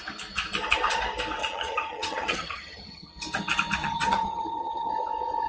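Open-frame 3D printer running a print: its stepper motors hum steadily under a fast run of ticks, about six a second, as the print head moves back and forth. The ticking stops about two and a half seconds in, then comes back for a short run before the hum goes on alone.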